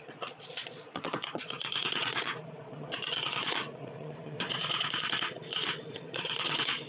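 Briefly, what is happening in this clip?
Wood chisel pushed by hand through a hardwood plane body, paring out the throat and blade slot of a wooden rebate plane.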